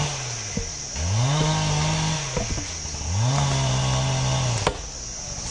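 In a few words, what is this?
chainsaw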